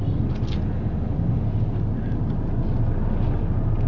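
Low, steady rumble of an approaching diesel train, growing slightly louder, with faint chatter from a waiting crowd.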